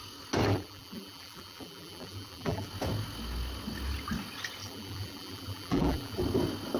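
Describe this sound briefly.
Kitchen work: dishes and utensils clattering and knocking irregularly, with several sharp knocks, amid some sink-water sounds.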